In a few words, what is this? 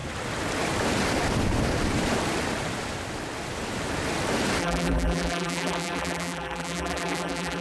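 ocean waves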